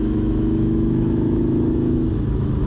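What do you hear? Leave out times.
Harley-Davidson V-Rod motorcycle's V-twin engine running as the bike is ridden.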